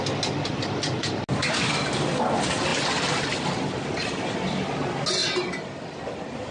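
Stainless steel pots and bowls clattering and clinking, with one loud, ringing metal clang about five seconds in, over steady kitchen background noise.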